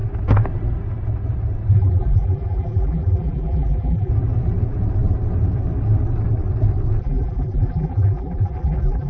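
Dodge Nitro driving on a snow-covered highway, heard from inside the cabin: a steady low rumble of engine and tyres on the slushy road. A single sharp knock sounds about half a second in.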